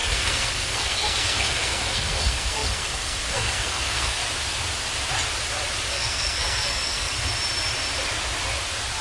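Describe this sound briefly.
Loaded coal wagons rolling slowly away over curved track and points.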